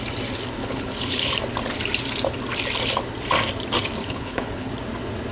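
Chicken broth pouring in a steady stream from a carton into a Dutch oven, splashing onto roux and chopped vegetables, with a few sharp clicks about halfway through.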